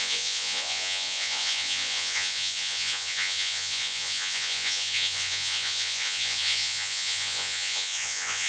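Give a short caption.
Pieces of mouse meat frying in hot oil in a steel wok: a steady sizzle with fine crackling.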